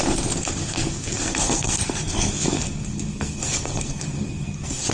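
Fabric of a travel duffel bag rustling as hands open it and handle the inside, with scattered light knocks and a louder knock near the end.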